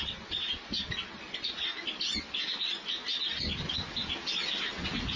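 A flock of white Java sparrows calling, many short high chirps overlapping throughout, with two brief low rumbles in the second half.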